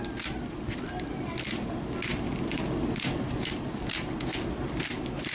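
Aolong v2 3x3 speed cube being turned through a G perm algorithm: a string of sharp plastic clicks, roughly two a second and unevenly spaced, one for each layer turn.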